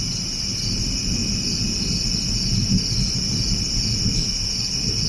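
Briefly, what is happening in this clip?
Steady chorus of crickets.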